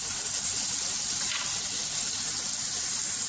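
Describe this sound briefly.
A steady low hum.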